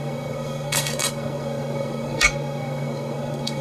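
A Go stone is set down on the wooden board with one sharp click about two and a half seconds in, the move Black plays to enclose the corner. A brief rattle of stones being taken from the bowl comes about a second in, over a low steady hum.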